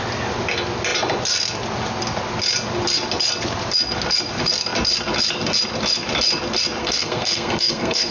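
Ratchet wrench clicking in short regular bursts, about two a second, with a few scattered clicks before the rhythm settles about two and a half seconds in. It is threading in a brake caliper slider bolt on a 1991 Mazda Miata.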